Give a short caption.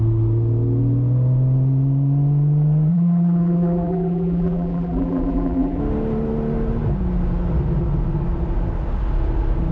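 2015 Porsche 911 Carrera 4S's naturally aspirated 3.8-litre flat-six heard from inside the cabin.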